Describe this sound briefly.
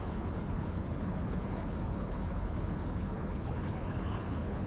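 Busy city sidewalk ambience: passersby talking and street traffic, over a steady low rumble from the electric scooter rolling along.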